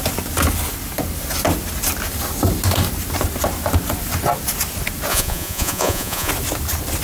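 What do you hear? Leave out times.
Gloved hands working the rubber bellow tub seal of a front-load washer onto the rim of its door opening. Soft, irregular taps and rubbing.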